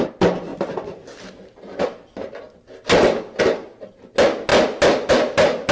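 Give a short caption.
Hammer blows on the sheet-steel dash panel of a 1966 Chevelle, struck in quick runs of several blows with a metallic ring, to flatten an area that is rolled in slightly.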